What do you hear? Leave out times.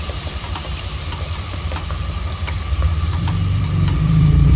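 Mussels cooking in a pot, with faint scattered ticks and crackles over a steady low rumble.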